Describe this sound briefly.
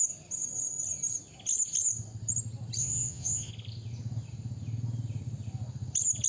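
Blue-crowned hanging parrot (serindit) calling: shrill, very high-pitched chirps in quick runs, with a few sharper, louder notes among them.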